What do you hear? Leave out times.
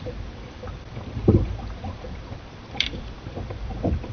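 Wooden canoe pole knocking and clicking against the rocky riverbed and the canoe as the canoe is poled through shallow moving water, with water gurgling and a low steady rumble underneath.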